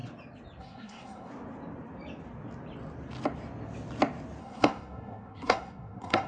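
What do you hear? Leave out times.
Kitchen knife slicing bitter melon on a wooden cutting board.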